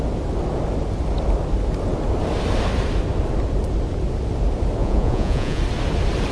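A steady low rushing rumble of wind-like ambience, swelling with a brief hiss about two seconds in and a longer one near the end.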